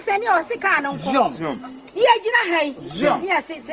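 Several people's voices talking and calling out, overlapping, over a steady high hiss of forest insects.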